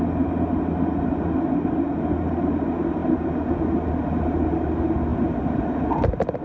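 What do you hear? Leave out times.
Cockpit sound of a Beechcraft King Air 200's twin turboprop engines and propellers running steadily on short final.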